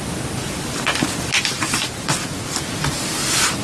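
Sheet of origami paper being folded and creased by hand: a few short, sharp crinkles and taps, then a soft rubbing of paper near the end.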